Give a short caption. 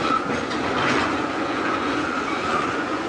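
Freight train tank cars rolling slowly past on the rails: a steady, even noise of steel wheels running over the track.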